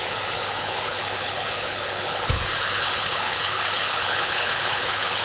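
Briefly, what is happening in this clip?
Steady hissing sizzle of food frying in a hot pan.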